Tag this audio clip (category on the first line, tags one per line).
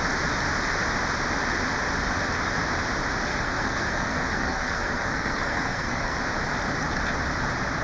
Soundscapes > Nature
data-to-sound
natural-soundscape
field-recording
modified-soundscape
soundscape
raspberry-pi
sound-installation
alice-holt-forest
nature
Dendrophone
phenological-recording
artistic-intervention
weather-data